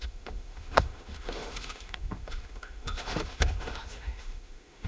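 A bass hooked on a skirted jig being played at the side of a bass boat: irregular water splashing with scattered sharp clicks and knocks, and a few heavier low thumps, the strongest about 3.5 seconds in and again near the end.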